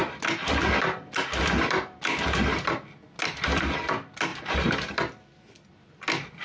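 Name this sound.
scooter kick-starter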